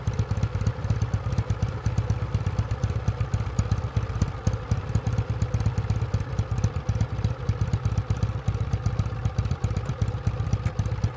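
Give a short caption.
Kawasaki W1 Special's vertical-twin engine idling with a steady, even pulse.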